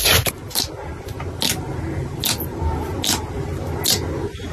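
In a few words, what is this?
slime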